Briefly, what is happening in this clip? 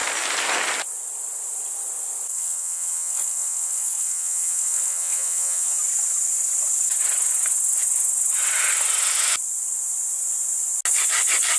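Crickets chirring in a steady high drone throughout.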